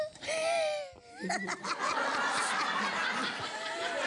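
Sitcom studio audience laughter, setting in about one and a half seconds in and carrying on as a dense crowd of laughs. It follows a short, drawn-out vocal sound that slides in pitch.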